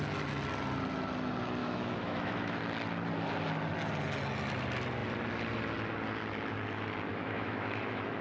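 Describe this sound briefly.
A large formation of Spitfires flying past, their piston engines droning together.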